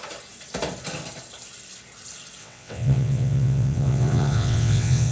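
Kitchen sink faucet water running, with a knock about half a second in. About two and a half seconds in, a loud steady low hum starts suddenly and holds until just before the end.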